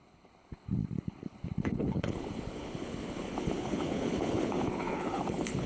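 Nail clipper cutting a cat's claws: a few sharp snips, one pair about two seconds in and another near the end, over a steady low rumble of the cat being held close to the microphone.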